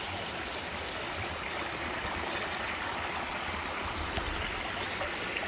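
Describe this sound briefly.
Small, shallow stream flowing over rocks.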